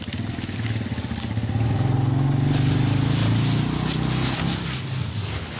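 A motor vehicle's engine passing by, swelling about half a second in, loudest in the middle and fading near the end. Over it, hands crumbling dry, gritty charcoal in a plastic tub give scattered crunches.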